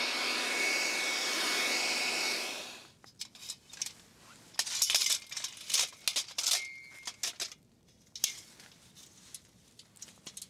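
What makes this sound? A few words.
electric motor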